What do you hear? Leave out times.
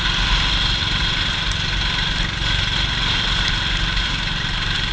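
Outrigger boat's engine running steadily under way, with a steady whine over a low rumble.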